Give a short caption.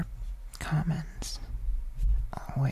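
Soft whispered talking close to the microphone, with a few sharp mouth clicks among the words.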